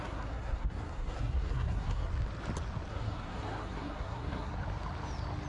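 Shallow, fast stream water rushing over stones close to the microphone, with wind rumbling on the microphone.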